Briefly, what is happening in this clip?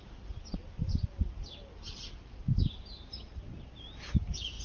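Small birds chirping again and again outdoors, with low gusts of wind rumbling on the microphone now and then.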